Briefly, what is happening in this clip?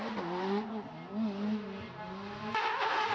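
Drift cars sliding sideways one after another: their engines rev up and down in quick wavering surges, with tyres squealing and hissing under them. The sound changes abruptly several times as it cuts from one car to the next.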